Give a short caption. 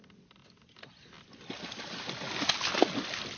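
A few faint clicks.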